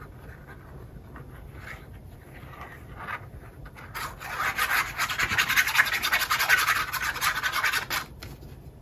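Paper rubbing and sliding under the hands as a glued paper piece is pressed down and worked into a pocket. A few soft rustles come first, then a dense, scratchy rub of many quick strokes lasts about four seconds from just before the middle.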